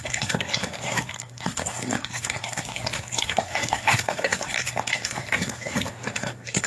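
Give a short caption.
A dog eating chicken and rice from a container, close up: a continuous, irregular run of wet chewing, smacking and licking, with small clicks of teeth and tongue against the container.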